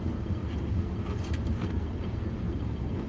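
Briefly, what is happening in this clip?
Steady low rumble of a car idling, heard from inside the cabin.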